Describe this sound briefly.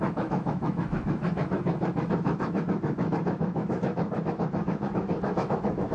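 Steam train hauled by GWR large pannier tank no. 9466 working past with a steady rhythmic exhaust beat.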